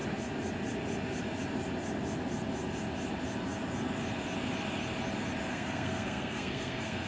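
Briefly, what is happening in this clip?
Steady jet turbine noise around the airport apron: a continuous rush with a thin steady whine, swelling and easing a little a couple of times.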